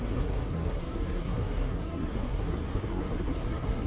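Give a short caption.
Helicopter in flight, its rotor and engine running with a loud, steady noise that is heaviest in the low end.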